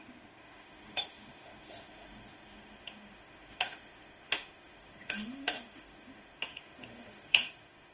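Metal spoon clinking and scraping against a ceramic plate as rice is scooped up, about nine sharp clinks at irregular intervals.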